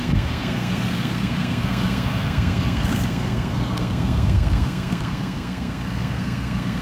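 Steady low engine hum of road traffic, with a couple of low thumps near the start and about four seconds in.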